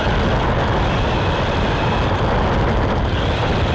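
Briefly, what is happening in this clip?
Race car engine running hard at speed, heard from an onboard camera inside the car, loud and steady, with road and wind noise mixed in.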